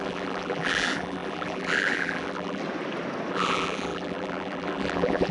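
River water rushing steadily over rocks, with a person taking three short, sharp breaths over it, about one, two and nearly four seconds in.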